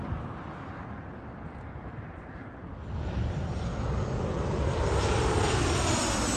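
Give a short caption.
Jet airliners on final approach passing low overhead with steady engine roar: first an Embraer E175 regional jet.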